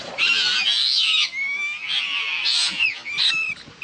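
Young rats squealing in a wire-mesh cage trap: a string of high-pitched squeals and squeaks, one drawn out for about a second and a half in the middle.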